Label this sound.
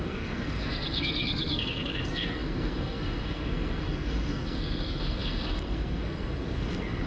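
songbird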